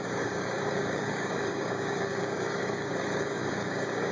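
A running engine: a steady hum that does not change.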